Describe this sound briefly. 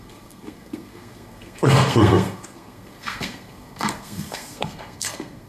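Close-miked eating sounds: pizza crust being chewed, with scattered clicks and knocks.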